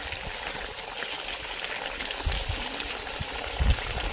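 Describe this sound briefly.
Chicken pieces cooking in a kadhai, a steady sizzling and bubbling in their own juices.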